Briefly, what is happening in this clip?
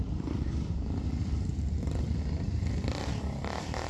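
Motorcycle engine running over a steady low rumble.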